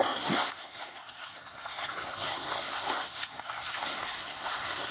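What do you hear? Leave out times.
Running water trickling and splashing steadily, with a few sharper splashes.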